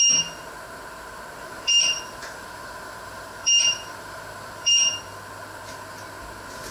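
Glass-top electric hob's touch controls beeping four times as they are pressed: short high beeps, each about a third of a second long.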